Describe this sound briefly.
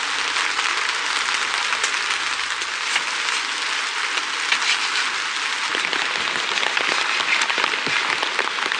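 Rain falling steadily, a dense patter of small drop ticks, as the rain grows heavier.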